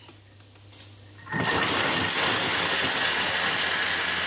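Thermomix-style kitchen machine's motor and blades spinning at high speed, grating cheese. It starts suddenly about one and a half seconds in, a loud steady whine over the noise of chopping.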